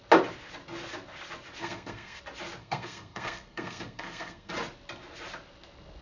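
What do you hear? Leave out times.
A hand brush scrubbing the plastic casing of a CRT computer monitor in short, repeated rasping strokes.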